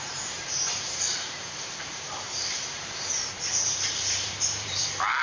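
Common hill myna giving one short, loud call near the end, over scattered faint high chirps.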